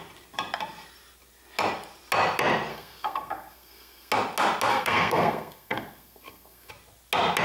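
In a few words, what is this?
handsaw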